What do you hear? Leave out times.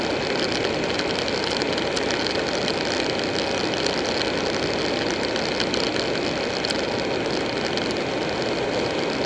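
Buell 1125R motorcycle's V-twin engine running at road speed, with steady wind noise over the bike-mounted camera.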